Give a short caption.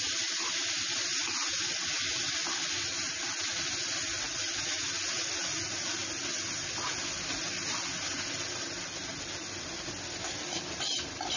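Grated raw mango frying in hot oil in a pan.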